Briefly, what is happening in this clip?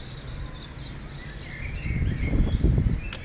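Outdoor background noise: a fluctuating low rumble with faint bird chirps.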